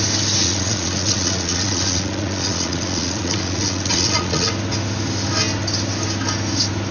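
Puffed fried gond is poured from a steel plate onto the flour mixture in a steel tray, making a brief dry rustling pour at the start. After that, only a few faint clicks sound over a steady low hum.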